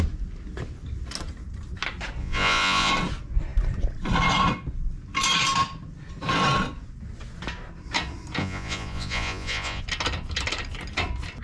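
Long-handled socket wrench turning the lug nuts on a pickup truck's wheel: four short metallic rasps, each about half a second, then a run of light metal clicks.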